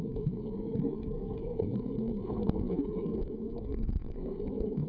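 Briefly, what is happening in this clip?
Muffled underwater sound from a camera submerged in water: a steady low rumble of water moving around the camera, with nothing sharp or pitched standing out.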